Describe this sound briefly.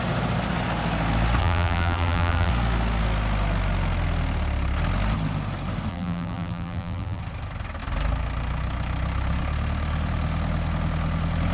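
Mahindra 585 XP tractor's four-cylinder diesel engine working under load as it pulls a loaded trolley.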